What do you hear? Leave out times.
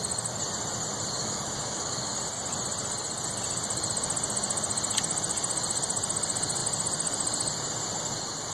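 Insects, crickets among them, trilling steadily at a high pitch.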